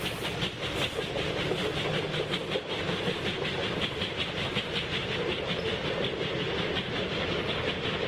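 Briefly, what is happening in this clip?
Two R class Hudson steam locomotives double-heading a passenger train past at speed: rapid exhaust chuffing.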